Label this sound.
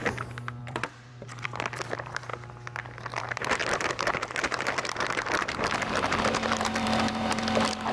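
plastic bag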